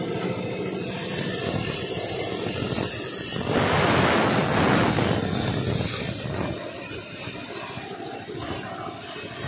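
Plasma cutter torch hissing as it cuts carbon steel plate, with a steady rough noise that swells louder for about a second and a half around three and a half seconds in.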